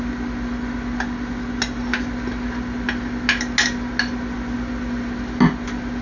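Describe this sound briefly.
Sparse light clicks and taps of a glass bowl and a silicone spatula as thick sauce is poured out and scraped from the bowl.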